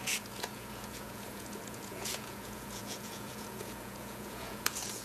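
A few faint, brief rustles and light scratches as art materials are handled to begin a new piece, over a steady low room hum.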